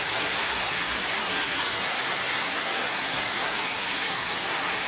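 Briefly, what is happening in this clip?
Coconut-rice batter sizzling in the cups of a hot kanom krok pan: a steady, loud hiss.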